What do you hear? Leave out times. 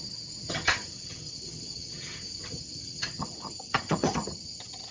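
Steady high chirring of insects, with a dozen or so short metal knocks and clunks scattered through it.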